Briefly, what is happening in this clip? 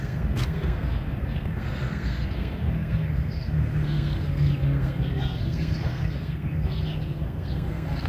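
Small birds chirping again and again over a steady low background rumble.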